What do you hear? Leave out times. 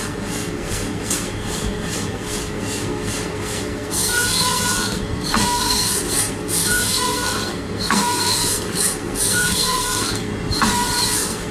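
HP DesignJet 510 inkjet plotter printing: the print-head carriage shuttles back and forth across the paper in a steady rhythm of short whirring passes.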